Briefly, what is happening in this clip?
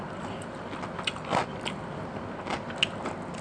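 Close-miked eating sounds: chewing fish curry and rice, with frequent small wet clicks and smacks from the mouth and from fingers working the food on the plate, over a faint steady hum.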